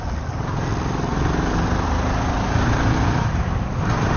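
BSA Gold Star 650's single-cylinder engine running steadily as the motorcycle rides along, with a pulsing low beat under a haze of road noise.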